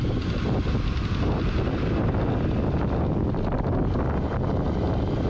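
Steady, loud wind rush on the microphone of a motorcycle being ridden along a road, with the bike's running noise underneath.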